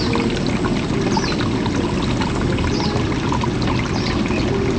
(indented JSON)
{
  "title": "Lane TaoMi, Puli Township - The sound of water",
  "date": "2015-06-10 12:20:00",
  "description": "The sound of water, Bird calls\nZoom H2n MS+XY",
  "latitude": "23.94",
  "longitude": "120.93",
  "altitude": "471",
  "timezone": "Asia/Taipei"
}